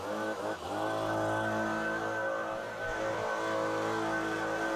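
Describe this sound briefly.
Handheld gas-engine leaf blower running at high throttle, its pitch dipping and picking back up a few times.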